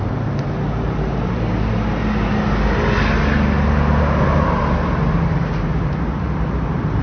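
A road vehicle passing: a steady low hum that swells to its loudest about three to five seconds in, then fades.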